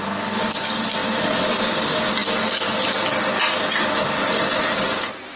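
Electric meat grinder running steadily while grinding chunks of beef, with occasional short clicks as the meat is pushed down. It switches on sharply at the start and cuts off near the end.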